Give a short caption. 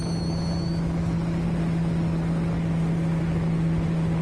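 Sea-Doo GTI jet ski running at speed.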